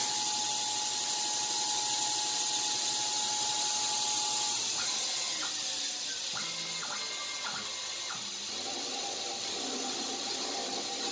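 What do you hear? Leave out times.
Grizzly G0602 lathe, converted to CNC, turning a metal pulley under programme control: a steady hiss of cutting over a steady whine from the machine.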